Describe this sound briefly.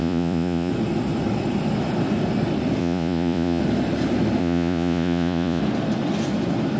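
Jet aircraft turbine engines running on an airport apron: a steady, loud rumble with a constant high whine.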